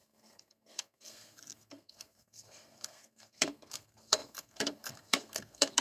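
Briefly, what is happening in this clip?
Ratchet with a 32 mm socket clicking in runs of short strokes as it tightens the oil filter housing cap. A faint steady hum runs underneath.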